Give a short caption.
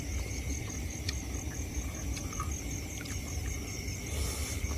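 Crickets and other insects trilling in a steady chorus: a fast pulsing high trill over a steady lower tone, with a few faint clicks.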